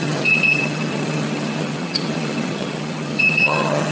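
Handheld infrared thermometer gun beeping as its trigger is pulled to take a reading: two short runs of high pips, about three seconds apart.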